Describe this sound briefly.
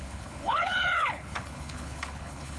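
Wooden burn structure fully involved in fire: sharp cracks and pops over a steady low rumble.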